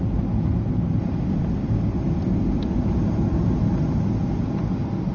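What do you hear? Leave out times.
Cabin sound of an ANA Boeing 737-800 on final approach, its CFM56 engines and the airflow giving a steady drone.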